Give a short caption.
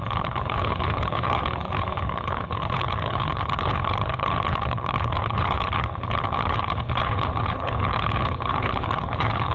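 Onboard sound of a dirt-track race car at speed: the engine running hard under a loud rush of road and wind noise, its note rising and falling through the lap.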